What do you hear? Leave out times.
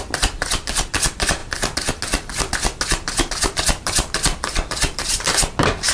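A tarot deck shuffled by hand.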